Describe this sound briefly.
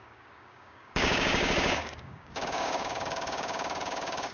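Rapid automatic rifle fire in several long bursts.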